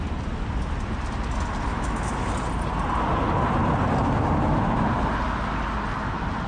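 Urban street traffic: a steady rumble of road noise, with a vehicle passing close by, swelling up around the middle and fading away again.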